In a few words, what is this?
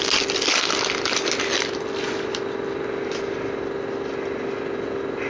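card pack wrapper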